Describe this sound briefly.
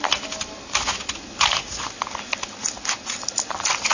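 Homemade Rubik's-style puzzle cube being twisted by hand, its layers clicking and clacking as they turn.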